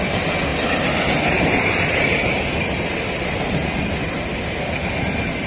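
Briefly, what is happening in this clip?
EP20 electric locomotive and its double-deck passenger coaches passing at speed.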